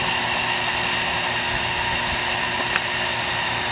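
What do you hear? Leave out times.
Live steam scale model of ET&WNC #12 venting steam in a steady loud hiss.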